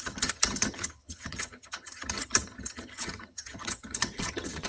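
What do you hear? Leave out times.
A socket on a lock-ring tool, turned by hand to screw a steel lock ring onto a Norton Commando gearbox's clutch actuating mechanism: an irregular run of light metallic clicks and taps, with a few short pauses.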